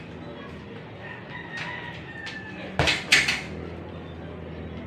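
A heavy punching bag struck twice in quick succession about three seconds in, two sharp thuds. Before that, a rooster crows faintly in the background.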